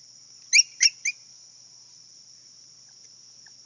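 Three short, high-pitched yips from a Yorkshire terrier puppy in quick succession about a second in, over a steady chirring of crickets.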